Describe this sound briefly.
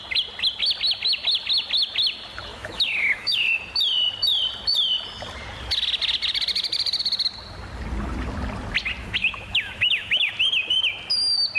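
Brown-chested jungle flycatcher (sikatan rimba dada coklat) singing rapid bursts of sharp, high, quickly repeated notes, the varied 'tembakan' (shot) phrases prized in masteran recordings.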